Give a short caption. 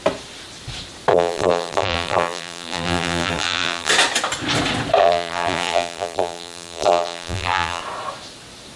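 Kitchen crockery and cutlery clinking and knocking on a counter.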